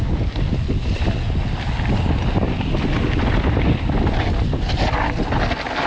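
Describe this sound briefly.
Wind rushing over the microphone of a mountain bike ridden fast down a dirt forest trail, with tyre rumble and frequent rattles and clicks from the bike over bumps.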